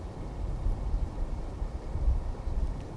New Forest, Minstead, UK - 036 Wind
Lyndhurst, UK, February 2017